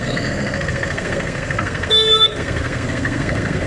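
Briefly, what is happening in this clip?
Vehicle engines idling in a traffic jam, a steady low rumble.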